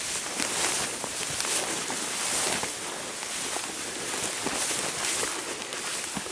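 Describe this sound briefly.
Footsteps and the swish of legs and clothing pushing through tall dry grass, with irregular rustling and crunching.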